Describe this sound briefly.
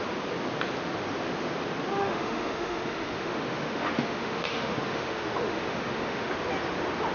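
Shallow river running over rocks, a steady rushing. A few sharp clicks stand out above it.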